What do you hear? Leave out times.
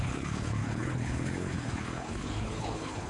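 Road traffic in a jam: vehicle engines running and revving over a steady traffic noise.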